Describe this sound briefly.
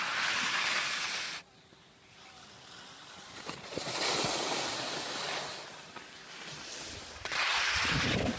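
Skis scraping over snow in two long hissing swells, the first cutting off sharply.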